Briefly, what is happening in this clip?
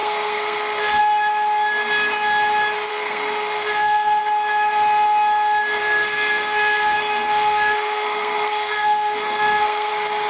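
CNC router spindle whining at a steady high pitch while its bit carves a relief pattern into a wooden door panel, with a hiss of wood being cut.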